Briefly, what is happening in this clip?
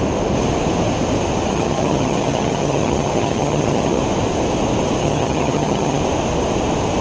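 Ocean surf breaking on a beach: a steady low rush.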